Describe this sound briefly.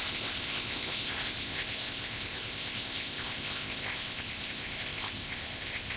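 Chicken leg quarters frying in hot oil to crisp the skin: a steady sizzle with scattered sharp pops and clicks.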